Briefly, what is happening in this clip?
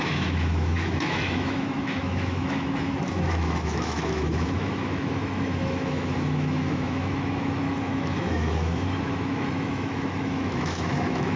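Komatsu PC200 hydraulic excavator's diesel engine running steadily with a low hum, its pitch stepping up and down several times as the machine works.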